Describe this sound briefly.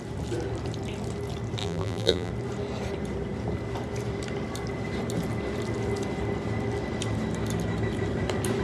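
Eating rice by hand: soft wet squishing as fingers mix and scoop rice with vegetables and curry on metal plates. A few sharp clicks stand out.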